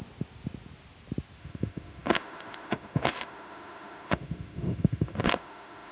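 Close handling noise on the phone's microphone: scattered soft thumps and rustles, with three sharp clicks about two, three and five seconds in.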